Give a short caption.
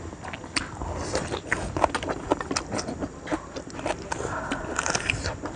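Close-up eating sounds of several people eating noodles and steamed momo dumplings: slurping, chewing and biting, with chopsticks clicking against plates.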